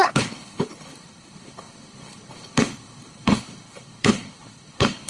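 A series of sharp, short knocks: two close together near the start, then a steady run of about one every three-quarters of a second.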